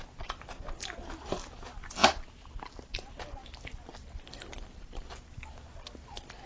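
Close-up wet chewing and mouth smacking from eating rice and curry by hand, with many short irregular clicks; the loudest, a sharp smack, comes about two seconds in.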